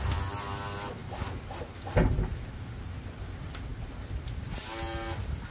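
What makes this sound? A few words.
electric motor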